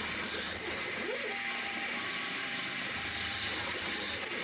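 Taig CNC mill's spindle running steadily while a small end mill plunge-cuts cast iron, under the steady hiss of an air blast clearing the chips.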